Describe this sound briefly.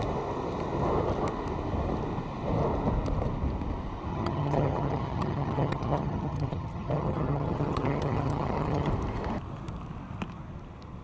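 Strong wind buffeting the microphone in gusts, over the rush of breaking surf.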